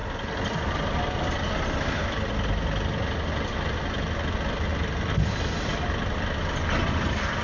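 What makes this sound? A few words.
truck engine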